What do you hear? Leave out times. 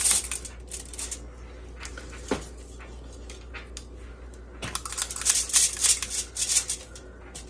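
Kitchen handling noises as sausage balls are shaped by hand and set on a cookie sheet.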